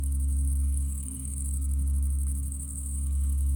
Mt Ithome Monastery, Messini, Greece - Black Seas Messene on Mt Ithome
Final performance of Tuned City Ancient Messene in front of the monastery on Mount Ithome, Black Seas Messene by Steve Bates (CA), ILIOS (GR), Nikos Veliotis (GR), mixed with the local crickets. Olympus LS10 with primo omnis.